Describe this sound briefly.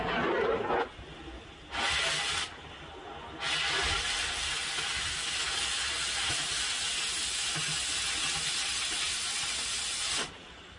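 Oxy-fuel cutting torch cutting through steel pipe: a steady rushing hiss of the cutting-oxygen jet.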